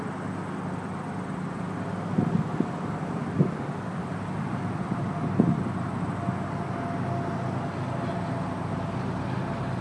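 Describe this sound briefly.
Steady outdoor background noise: a low hum under a hiss.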